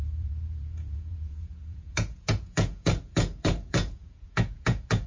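Claw hammer tapping a steel pin punch to drive a stuck pin out of a Kohler Courage engine's carburetor held in a vise: sharp metallic taps about three a second, seven in a row starting about two seconds in, a short pause, then more taps.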